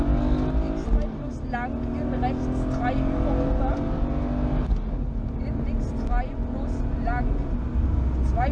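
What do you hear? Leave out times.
BMW rally car's engine heard from inside the cabin at full stage pace, revs rising and falling with the bends.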